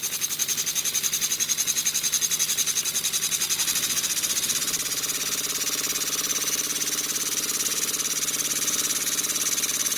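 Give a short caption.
Small two-cylinder model steam engine running on one cylinder: a fast, even pulsing hiss of exhaust beats. It is running on very little pressure.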